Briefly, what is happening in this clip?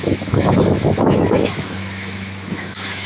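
Motorboat running at speed: a steady low engine drone under wind buffeting the phone's microphone and water rushing past the hull.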